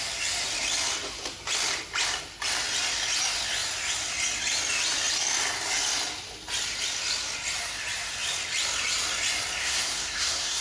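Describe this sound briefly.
Tamiya TT02 radio-controlled drift car running: its electric motor and gearbox whirring while the hard drift tyres slide and hiss on a smooth tile floor. The sound swells and breaks off many times as the throttle is worked through the drifts.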